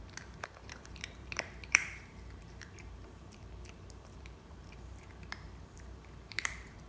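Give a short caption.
Chihuahua–toy poodle mix puppy eating dry kibble from a stainless steel bowl: faint, scattered crunches and clicks.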